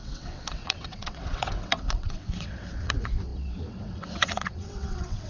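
Scattered sharp clicks and ticks over a steady low rumble, with a brief curved call about four and a half seconds in.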